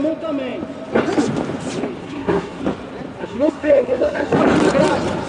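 Men's voices shouting and calling out over the noise of an arena crowd, with a few brief knocks.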